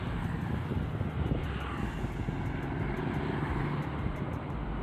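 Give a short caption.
Steady roadside traffic noise: motorcycles and a car passing close, with the engine of an approaching intercity bus.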